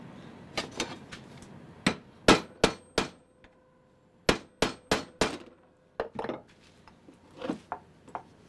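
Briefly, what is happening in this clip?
Sharp metallic clicks and knocks of a screwdriver and the steel machete being handled on a wooden workbench while the handle screws are fitted.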